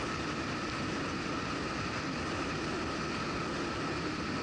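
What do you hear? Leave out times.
Motorcycle under way at steady speed: engine drone mixed with wind and road noise, running without a break, with a steady high whine over it.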